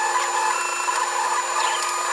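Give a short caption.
UP Plus 2 3D printer printing: its stepper motors make quick, shifting whining tones over a steady hum from the extruder fan.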